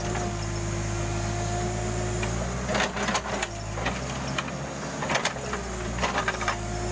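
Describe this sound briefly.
Case N Series backhoe loader's diesel engine running steadily under load while the hydraulics work the backhoe arm, with a whine that rises and falls as the boom and bucket move.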